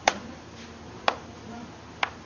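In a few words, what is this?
hand slapping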